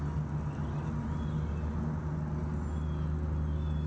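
A steady low hum of a motor running, with faint short high chirps every second or so; it cuts off suddenly near the end.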